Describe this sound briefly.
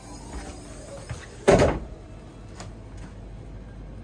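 Wooden companionway steps of a sailing yacht swung open to reach the engine compartment.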